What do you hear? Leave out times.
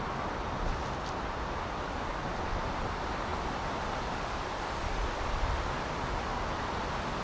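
Steady city outdoor ambience: a continuous wash of distant traffic noise.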